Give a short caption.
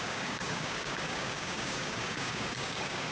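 A metal spoon clinking and scraping against a cut-glass bowl as spices are mixed in, with sharp clinks scattered throughout, over a steady hiss.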